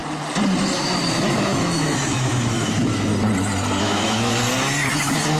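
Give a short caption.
Skoda Fabia RS Rally2 rally car running hard on a test stage, its engine note rising and falling again and again as the driver accelerates and shifts.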